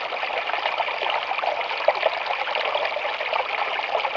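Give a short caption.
Water pouring steadily from a plastic pipe onto rocks and into a shallow stony stream, a continuous splashing trickle.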